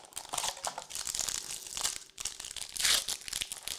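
Foil wrapper of an Obsidian soccer trading-card pack crinkling and tearing as it is opened by hand, in irregular crackly bursts, loudest about three seconds in.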